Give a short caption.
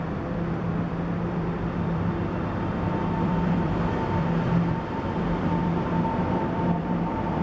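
Taiwan Railway electric multiple-unit train running through the station: a steady rumble with a constant whine.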